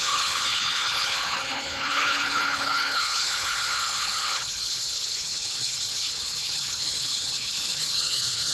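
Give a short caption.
Electric drive motors and plastic-and-metal gearboxes of a Huina radio-controlled construction model whining and grinding. The whine comes in short runs, its pitch rising and falling as the motors speed up and slow down.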